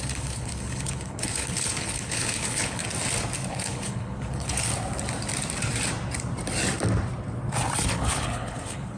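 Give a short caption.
Plastic model-kit parts and their cardboard box being handled: irregular scraping and rustling.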